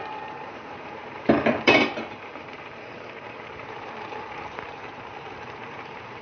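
Aluminium pot lid lifted off a cooking pot, clanking twice against the metal rim, followed by a steady hiss from the pot of mustard greens boiling on the stove.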